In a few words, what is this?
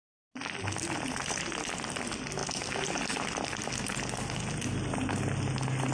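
frying egg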